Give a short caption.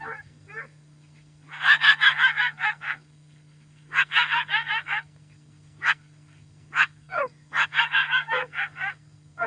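Coyote barking and yipping in rapid, high-pitched trains.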